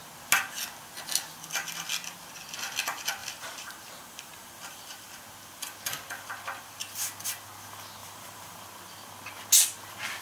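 A pointed steel pick scraping and picking at set glue on a bronze-patched shaper rocker arm, in short irregular scratches and clicks; the glue is hard but not rock hard. There is a sharper metallic click near the end.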